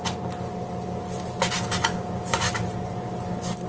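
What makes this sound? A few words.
knife cutting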